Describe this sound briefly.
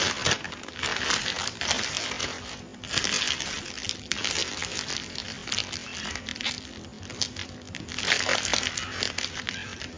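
Plastic courier pouch and bubble wrap being crinkled, rustled and torn open by hand, a continuous crackling of handled plastic.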